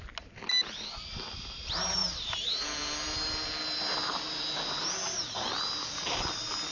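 Small quadcopter drone's electric motors and propellers spinning up about two seconds in, a high whine that dips and rises in pitch twice with the throttle as it takes off and hovers.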